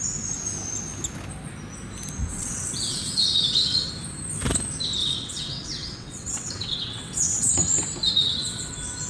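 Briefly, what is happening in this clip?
Small birds chirping and twittering over and over, starting after a brief silence, with scattered sharp clicks and taps from handling a plastic battery holder and its wires.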